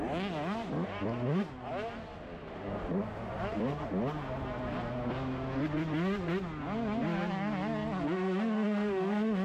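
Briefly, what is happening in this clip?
Yamaha YZ125 two-stroke single-cylinder dirt bike engine revving hard under racing throttle, its pitch rising and falling constantly with throttle and gear changes.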